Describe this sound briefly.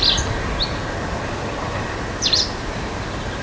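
Wild birds calling faintly.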